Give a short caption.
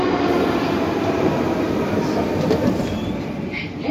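Metro train heard from inside the carriage.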